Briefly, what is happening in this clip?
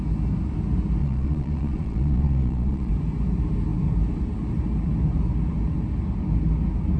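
A car driving on a wet road, heard from inside the cabin: steady engine hum and tyre noise.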